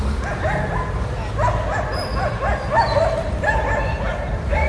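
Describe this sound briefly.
A dog barking in repeated short, pitched yelps, over a steady low rumble.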